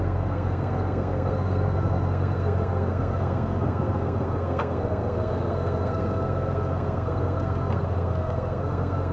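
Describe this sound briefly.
Honda Gold Wing motorcycle engine running at a steady cruise over road noise.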